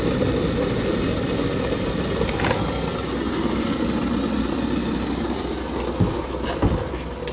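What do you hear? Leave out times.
Electric kettle heating water: a steady rumbling hiss, with a few sharp clicks.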